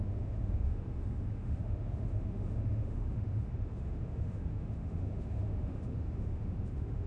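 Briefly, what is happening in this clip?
Steady low rumble of a car's road and engine noise heard from inside the cabin while driving.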